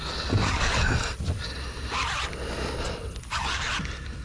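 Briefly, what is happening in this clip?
Irregular rustling and scraping sounds in uneven bursts while a fish is being played on a rod.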